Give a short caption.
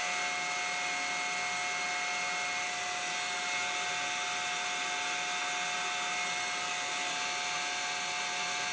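Mazak Super Mold Maker 2500M CNC vertical machining center running, a steady loud hiss with machine whine.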